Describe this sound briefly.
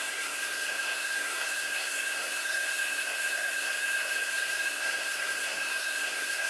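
Handheld craft heat gun blowing hot air steadily to dry wet chalk paste, a rush of air with a steady high whine from the motor.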